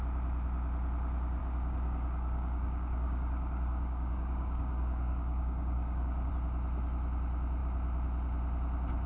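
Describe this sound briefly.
Large farm tractor's diesel engine idling steadily.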